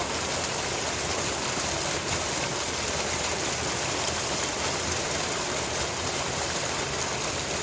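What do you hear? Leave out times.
Stream water rushing and splashing over rocks and ice, a steady, unbroken rush.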